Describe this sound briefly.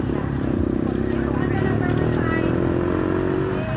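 An engine running close by, its pitch drifting up and down with a fast even pulse, under scattered voices.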